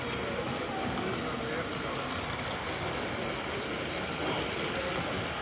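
Steady murmur of crowd voices in a hall, with a model diesel locomotive running along the layout track.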